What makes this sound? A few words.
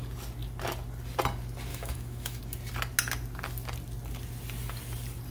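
spoon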